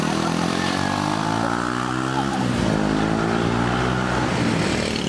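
Street traffic heard from a moving open-sided electric cart, with road and wind noise. A nearby engine climbs steadily in pitch as it speeds up, then drops about two seconds in.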